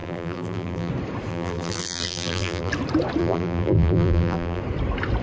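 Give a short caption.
Wooden canoe paddle strokes in calm water.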